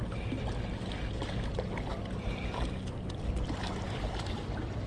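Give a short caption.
A spinning reel, a Shimano Sustain 3000HG, being cranked in short spells against a hooked fish. Under it are steady wind and water washing against the rocks, and a low, even motor drone.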